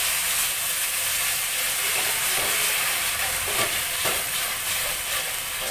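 Onion-tomato masala sizzling in oil in a steel kadai, stirred with a spatula that scrapes across the pan every second or so at an uneven pace.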